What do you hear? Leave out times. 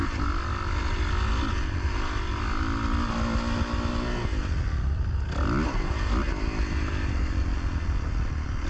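Motocross dirt bike engine being ridden hard, its pitch rising and falling over and over as the throttle opens and closes through the track's straights and corners.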